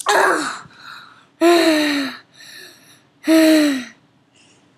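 A boy's voice making three breathy, gasping cries without words. The second and third are longer and fall in pitch.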